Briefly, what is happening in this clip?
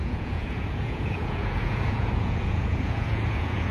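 Steady road traffic noise from a busy main road, with wind on the microphone.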